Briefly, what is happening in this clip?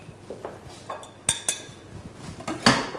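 Crockery and utensils clinking: a metal spoon and glass bowl knocked against each other and set down among dishes on a worktop.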